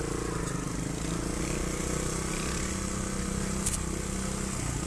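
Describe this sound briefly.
Trials motorcycle engine running at low speed, its revs rising and falling as the bike is ridden.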